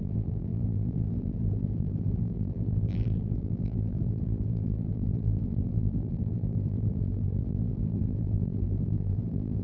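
Airbus A330-300 airliner in flight, heard from inside the passenger cabin: a steady, deep noise of the engines and the air rushing past the fuselage.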